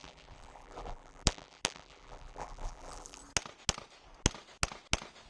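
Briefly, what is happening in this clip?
Semi-automatic pistol shots fired in quick pairs, about a dozen in all.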